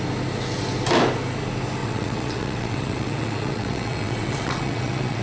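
Steady low hum of kitchen machinery, with a brief scrape about a second in.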